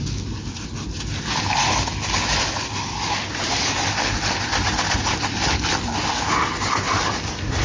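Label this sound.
wet sand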